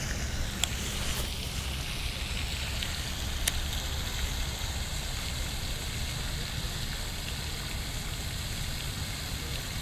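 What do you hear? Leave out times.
Steady rain-like hiss of the pond's spray fountain splashing, with a low rumble underneath and a few faint clicks.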